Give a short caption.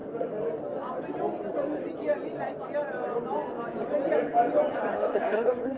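Background chatter of many people talking at once, a steady hubbub in a large hall with no single voice standing out.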